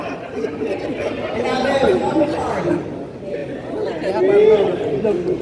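Crowd chatter: many guests talking at once in overlapping conversation, with no single voice standing out.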